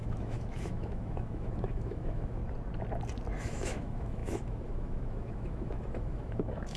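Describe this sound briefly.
Close-miked chewing and biting of food: irregular wet clicks and smacks from the mouth, over a steady low hum.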